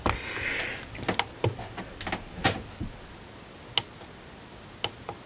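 Scattered small clicks and taps, about eight in all and irregularly spaced, with a brief soft hiss near the start. They come from handling the wire and capacitor being fitted to the hand-wired transistor circuit; the sharpest click falls about four seconds in.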